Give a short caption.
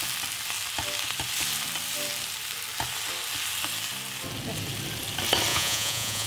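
Choy sum and bean sprouts sizzling as they are stir-fried in a hot oiled wok, tossed with a wooden spatula that knocks lightly against the pan a few times.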